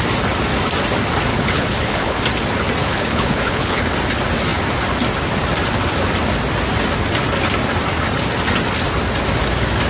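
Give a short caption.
Steady rain falling.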